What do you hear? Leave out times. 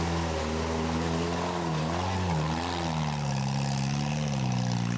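Off-road 4x4's engine labouring under load as it climbs a steep, rutted slope, its revs dipping and rising again several times as the driver works the throttle.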